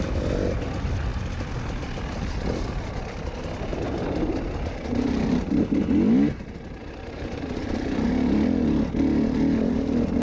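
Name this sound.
dirt bike engine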